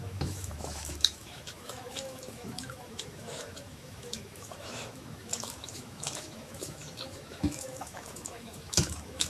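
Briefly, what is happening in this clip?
Close-miked hand-eating sounds: fingers squishing rice mixed with bottle gourd and shrimp curry on a metal plate, and wet chewing, heard as irregular wet clicks and smacks.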